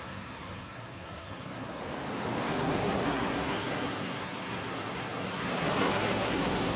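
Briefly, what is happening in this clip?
Small waves breaking and washing up a pebble beach.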